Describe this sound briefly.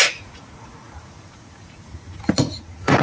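Irregular clicks, knocks and clunks of hands and tools working on an alternator, including its plastic electrical connector being unplugged.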